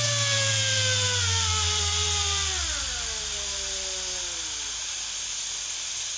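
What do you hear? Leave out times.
Electric power tool motor winding down.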